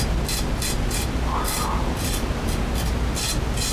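A ceramic chef knife's blade scraping through beard whiskers in short shaving strokes, about two to three a second.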